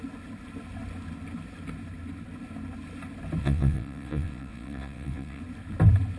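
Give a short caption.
Sailing yacht under way: steady low wind rumble on the camera's microphone and water rushing along the hull.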